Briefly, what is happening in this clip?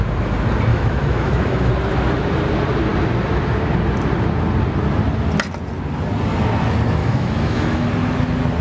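Busy street ambience.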